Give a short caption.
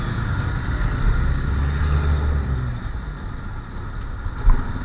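Motorcycle ride in traffic: the engine running steadily under a wash of road and traffic noise.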